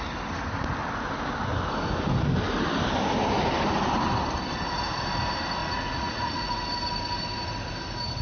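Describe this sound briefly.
Diesel freight locomotives running as a three-engine freight train starts off down the track, a steady low rumble that swells a few times.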